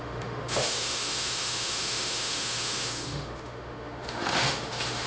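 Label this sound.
faucet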